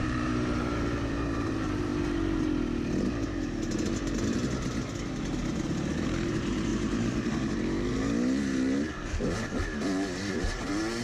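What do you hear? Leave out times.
Yamaha 250 two-stroke dirt bike engine heard from on the bike, revving up and down again and again as the rider works the throttle and gears on a trail.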